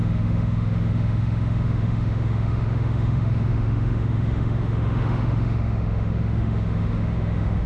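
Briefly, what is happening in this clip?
A road vehicle's engine running steadily while driving, with road noise.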